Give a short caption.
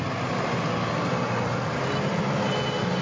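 Zetor tractor's diesel engine working hard under load, its revs rising and falling, as it tries to drag a log-laden trailer bogged in deep mud.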